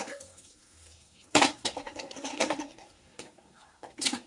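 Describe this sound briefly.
Hot sesame-oil tempering poured from a kadai into cooked toor dal in a pressure cooker.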